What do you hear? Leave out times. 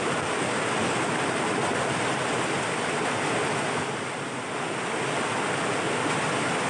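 A river rushing and churning over rocks at the bank.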